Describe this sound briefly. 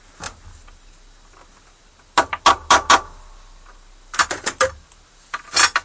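Scattered clinks and knocks of bolts and tools being handled.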